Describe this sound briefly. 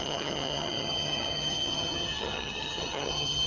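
R160A/B subway train approaching and pulling into the station. Its rumble builds steadily under a high, steady wheel squeal.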